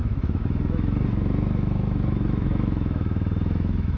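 Bajaj Pulsar NS200's single-cylinder engine running steadily as the motorcycle is ridden over a rough dirt track, heard from the handlebars.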